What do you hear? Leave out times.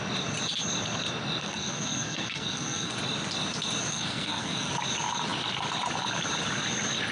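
Steady chorus of night insects.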